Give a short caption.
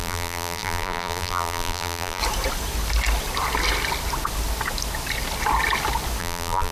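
Kayak paddle strokes dipping into the river.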